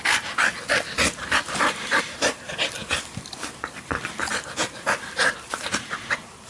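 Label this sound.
dog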